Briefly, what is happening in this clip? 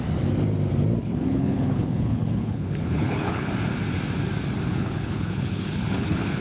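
Mercedes-Benz G-Class SUV engine revving up and down over and over as the vehicle slides through drifts, with a hiss of tyres on a wet surface.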